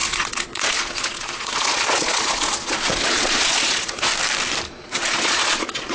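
Clear plastic packaging sleeve crinkling and rustling under the hands as a rolled canvas is handled inside it, with a brief lull about five seconds in.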